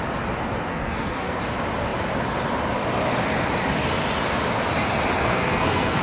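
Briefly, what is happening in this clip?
Steady city street traffic noise from passing cars.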